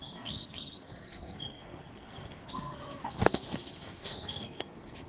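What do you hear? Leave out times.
Birds chirping in short high calls over steady outdoor background noise, with knocks of a handheld phone being handled.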